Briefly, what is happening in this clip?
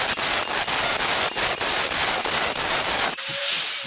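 Angle grinder with a thin cutting disc cutting through painted sheet steel, a loud continuous grind broken by many brief dips.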